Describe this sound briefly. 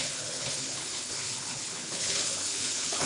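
Kitchen tap running into a stainless-steel sink while dishes are washed by hand, with a couple of short knocks of crockery.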